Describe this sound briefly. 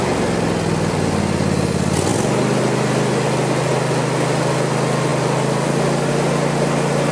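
Freshly rebuilt Briggs & Stratton Intek 23 hp air-cooled V-twin running steadily.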